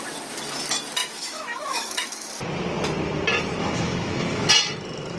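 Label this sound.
metal clinks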